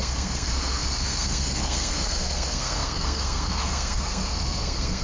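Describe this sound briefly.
Outdoor pondside ambience: a steady high chorus of insects over low wind rumble on the microphone.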